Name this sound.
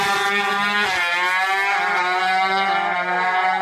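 motorcycle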